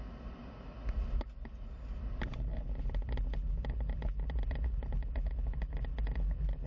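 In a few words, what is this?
airliner landing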